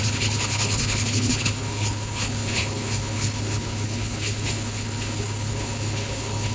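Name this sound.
marker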